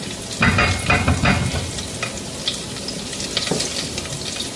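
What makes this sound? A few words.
cooking pot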